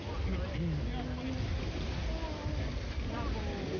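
Wind buffeting the microphone with a steady low rumble, under scattered faint chatter from a crowd.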